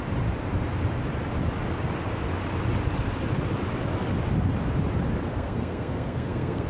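Floodwater rushing across a paved street, a steady noisy rush, mixed with wind buffeting the microphone.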